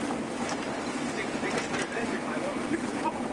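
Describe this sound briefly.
Class 142 Pacer diesel railbus running along the line, heard from inside the carriage: a steady rumble of running gear and engine, with occasional clicks of the wheels over rail joints.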